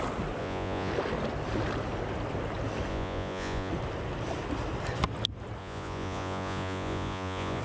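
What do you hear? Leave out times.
River water rushing and churning around a kayak running a stretch of rapids.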